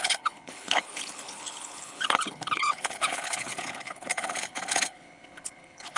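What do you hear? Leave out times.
A stiff dish brush scrubbing a ridged cast iron grill pan in a sink, its bristles rasping over the ridges in irregular strokes with short pauses, mixed with running tap water and the clink of the pan against the sink.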